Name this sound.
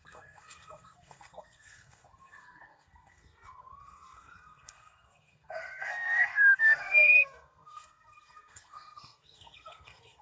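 songbird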